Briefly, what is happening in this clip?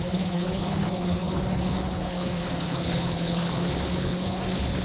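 Blade 350 QX quadcopter's electric motors and propellers, heard from its onboard camera: a loud, steady hum whose pitch wavers and dips briefly a few times as the throttle changes in flight.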